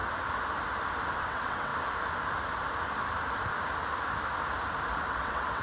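A loud, steady rushing noise.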